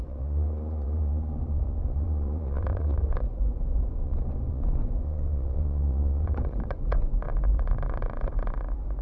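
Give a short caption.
Car engine and tyre noise heard from inside the cabin.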